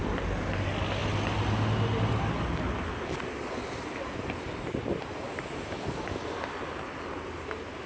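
City street noise: a steady rush of wind on the microphone over traffic, with a low rumble in the first couple of seconds and faint scattered ticks.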